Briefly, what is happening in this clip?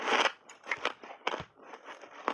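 A big mouthful of crunchy refrozen blended shaved ice being bitten and chewed.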